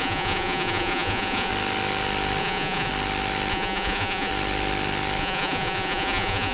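Steady hiss with a low electrical hum and a faint steady whine, unchanging throughout: the background noise of a VHS cassette soundtrack, with no other sound.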